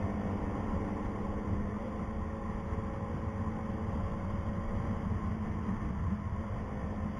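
Motorcycle engine running at a steady cruise, with heavy low wind and road rumble.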